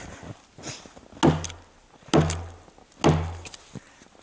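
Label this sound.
axe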